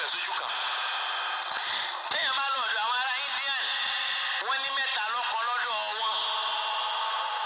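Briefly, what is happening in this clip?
Continuous speech from a single speaker, thin and tinny with no low end, as if through a radio or small loudspeaker.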